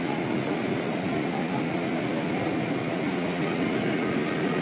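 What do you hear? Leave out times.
Spinning cloth brushes of an automatic car wash scrubbing over the car's windows and body, with water spraying, heard from inside the car as a steady, noisy rush.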